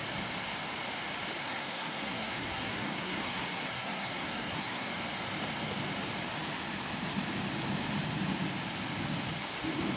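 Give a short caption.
Thunderstorm: steady rain hissing with rolling thunder.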